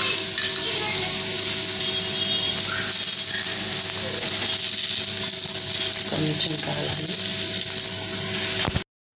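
Oil sizzling steadily under an aloo chapati frying on a hot tawa. The sound drops out briefly near the end.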